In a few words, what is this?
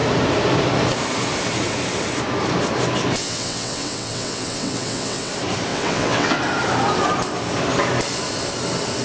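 welding machine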